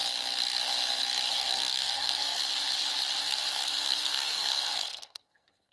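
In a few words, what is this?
power tool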